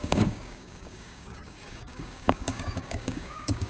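Computer keyboard keys clicking: a handful of separate keystrokes, scattered and irregular.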